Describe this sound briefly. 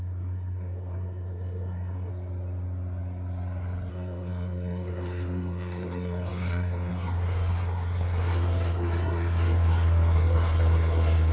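Single-engine Cessna piston propeller plane flying over.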